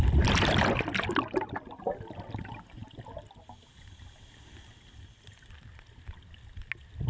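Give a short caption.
Underwater scuba diver breathing.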